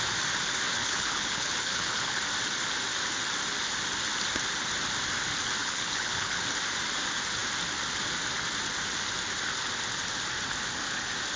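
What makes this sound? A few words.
rain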